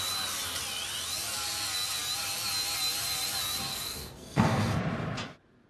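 A handheld power grinder runs against a steel beam, grinding off paint before welding. It makes a high, wavering whine over gritty hiss, and the pitch dips briefly about half a second in. About four and a half seconds in comes a louder, rougher burst, and then the sound stops.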